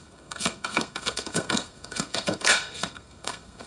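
Tarot cards being shuffled and handled: a quick, irregular run of crisp card flicks and rustles, the loudest snap a little before two and a half seconds in.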